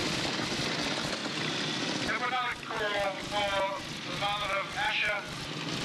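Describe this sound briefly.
Vintage motorcycle engines running as several bikes ride slowly past in a parade, a steady, unbroken mix of engine noise.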